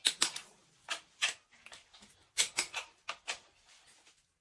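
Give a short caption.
Ratchet and torque wrench clicking in irregular runs of sharp clicks with short pauses, with metal clinks of the socket on the bolts, as cylinder head bolts are tightened to torque in stages (stage two, 80 Nm).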